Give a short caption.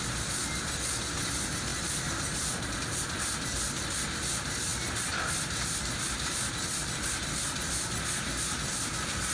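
Fiber laser cutting head cutting stainless steel sheet.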